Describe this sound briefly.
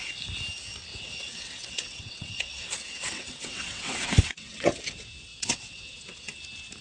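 Forest insects trilling steadily at a high pitch.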